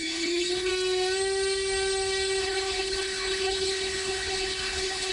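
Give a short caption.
A 2212 1400KV brushless motor spinning an 8x4 propeller on a thrust-test stand, run up from low speed.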